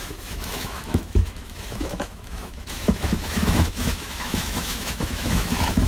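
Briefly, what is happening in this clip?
Plastic packaging rustling and crinkling as a vacuum cleaner's hose and parts are pulled out of their bags, with scattered sharp clicks and knocks against the cardboard box.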